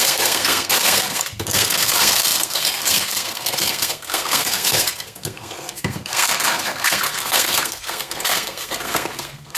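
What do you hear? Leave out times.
Silicone-coated baking parchment rustling and crinkling as its edges are snipped with scissors and the paper is pressed into a cake tin. The rustles come in irregular bursts, with short quiet pauses.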